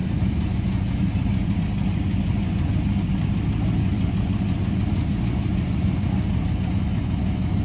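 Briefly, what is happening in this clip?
Classic car engines idling and creeping past at low speed, a steady low rumble that grows gradually louder as the cars pull up close.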